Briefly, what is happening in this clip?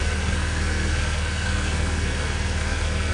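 Volkswagen Golf R's 2.0 litre turbocharged four-cylinder engine starting on its first start after a new cam follower and the high-pressure fuel pump have been fitted.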